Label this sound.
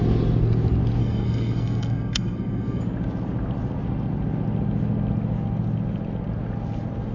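engine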